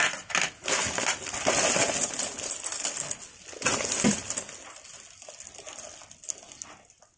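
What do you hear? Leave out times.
Computer-part packaging being handled: plastic wrap and bags crinkling and rustling with sharp clicks and knocks. It comes in three spells with quiet pauses between them.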